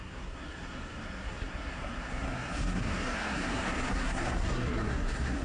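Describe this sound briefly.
Small box truck driving past close by on a city street.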